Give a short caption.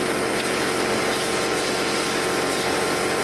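Compressed air hissing steadily from an air-compressor blowgun as dust and debris are blown out of a tractor's engine compartment.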